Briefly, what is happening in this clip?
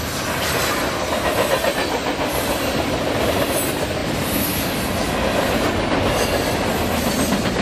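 Cars of a Norfolk Southern mixed freight train (boxcars, covered hoppers and tank cars) rolling past at close range: a steady, loud rumble of steel wheels on rail with repeated clacks as the wheels cross rail joints.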